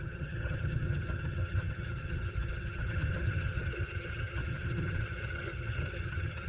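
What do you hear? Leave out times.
Wind buffeting the microphone as a drift trike coasts downhill, over a steady drone from its hard rear wheels rolling on asphalt.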